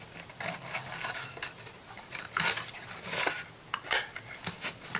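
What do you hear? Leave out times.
Thin laser-cut wooden pieces clicking, knocking and scraping against each other as a small drawer is fitted together by hand, tabs pushed into slots.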